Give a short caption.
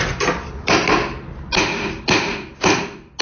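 Hand-hammer blows on a red-hot steel knife blade, forged from nails, lying on an anvil.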